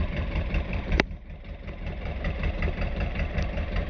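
Fishing boat's engine running with a steady, low, rhythmic throb. A sharp click sounds about a second in.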